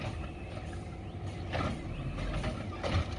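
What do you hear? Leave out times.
Old Peterbilt 310 garbage truck with an Amrep automated side-loader: its diesel engine revs up and down as the arm lifts and dumps carts, with about six sharp bangs as the carts are emptied and a couple of short air brake hisses.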